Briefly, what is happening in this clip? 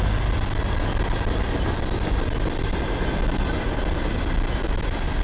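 Diesel freight locomotive's multi-note air horn sounding two long blasts.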